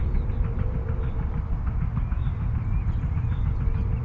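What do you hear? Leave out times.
Outdoor ambience.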